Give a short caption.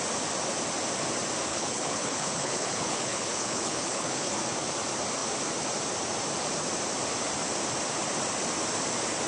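Shallow brook water running steadily over rocks.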